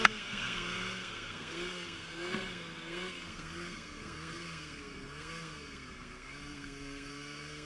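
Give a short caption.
Snowmobile engine running under the rider, its pitch rising and falling with the throttle as the sled works through deep snow.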